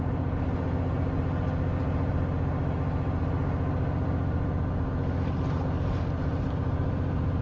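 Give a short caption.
Fishing boat's engine running steadily: a constant low hum with a few held low tones.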